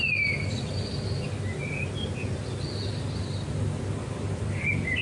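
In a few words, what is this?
bird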